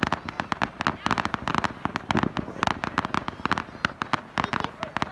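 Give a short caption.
Fireworks crackling.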